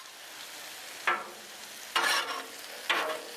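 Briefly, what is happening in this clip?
Sliced mushrooms sizzling in olive oil on a Blackstone flat-top steel griddle. A metal spatula and scraper scrape and clank on the griddle top at irregular intervals as the mushrooms are tossed.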